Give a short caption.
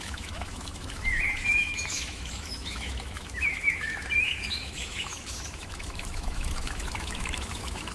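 A thin stream of water pours from a miniature water pump's pipe into a small toy pond, running steadily.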